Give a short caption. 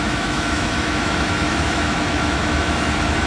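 CAF Urbos 100 light rail tram approaching.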